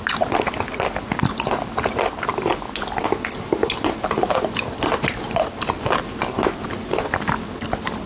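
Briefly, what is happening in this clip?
Close-miked eating of raspberries bitten off a skewer: wet biting and chewing.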